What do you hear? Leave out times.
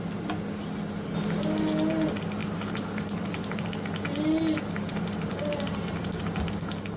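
Plastic snack wrappers crinkling and rustling as packets are handled in a glass jar.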